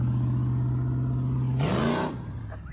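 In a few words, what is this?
motor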